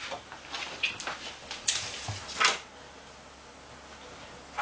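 Wooden knocks and bumps of an upper kitchen cabinet being handled and pushed up into place, several sharp knocks in the first three seconds and one more near the end.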